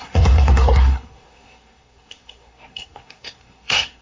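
Close rustling and rubbing of fabric and fur against the microphone as a dog's vest is handled, with a dense crackle and low rumble for about a second early on, a few faint ticks, and one sharp click near the end.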